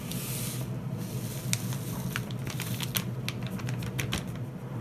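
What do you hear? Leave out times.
Kitchen handling sounds: scattered light clinks and knocks of utensils, a wire strainer and dishes.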